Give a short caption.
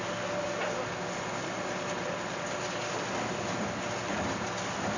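Rear-loading garbage truck's compactor at work: the engine and hydraulics hum steadily while waste is crushed in the hopper.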